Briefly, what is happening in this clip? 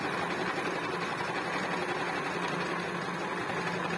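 Vertical milling machine running.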